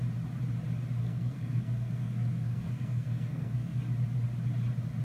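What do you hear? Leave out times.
A steady low hum, like a motor or engine running at a constant idle.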